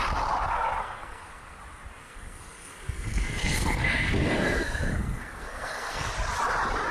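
Road traffic of cars and motorbikes passing on a bridge roadway close by, under a steady low rumble. One vehicle passes loudest about two and a half to four and a half seconds in.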